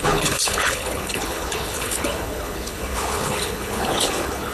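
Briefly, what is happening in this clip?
Water splashing and dripping in a steel basin as hands wash raw chicken drumsticks, in short irregular splashes.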